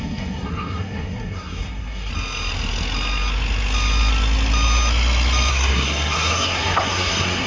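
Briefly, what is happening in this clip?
Heavy diesel earthmoving machinery running with a reversing alarm beeping steadily.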